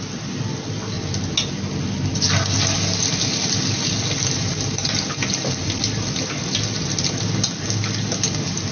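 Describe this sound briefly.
Batter-coated boiled eggs deep-frying in hot oil in a wok: a steady sizzle dotted with crackles and pops.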